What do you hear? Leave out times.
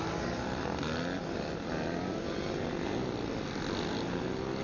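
Stock 2019 Yamaha YFZ450 ATV's single-cylinder four-stroke engine being ridden hard, its note rising and falling again and again as it revs up and shifts.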